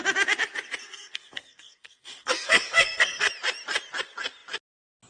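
Laughter in two runs of quick, rhythmic giggling bursts. The first run fades out about one and a half seconds in, and the second starts half a second later and runs until near the end.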